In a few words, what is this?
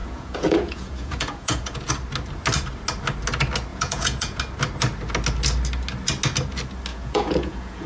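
computer parts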